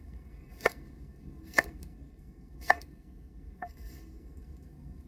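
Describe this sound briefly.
Knife chopping on a cutting board.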